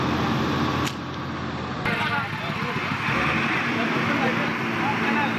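Motorcycle engines running at a petrol pump, with people talking in the background; a steady engine hum sets in about two-thirds of the way through.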